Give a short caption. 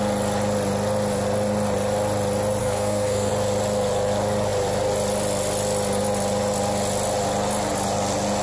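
Gasoline walk-behind rotary lawn mower running steadily while cutting grass, its engine holding an even note.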